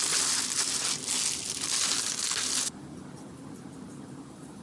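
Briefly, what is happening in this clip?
Thin plastic gloves crinkling as raw salmon fillets are handled.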